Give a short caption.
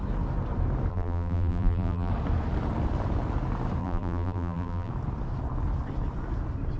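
Wind buffeting the microphone as a steady low rumble.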